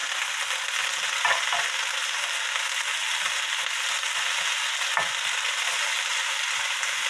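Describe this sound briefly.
Bean sprouts and Manila clams sizzling with a steady hiss in an oiled frying pan as they are tossed with two wooden spoons, the spoons knocking against the pan a few times.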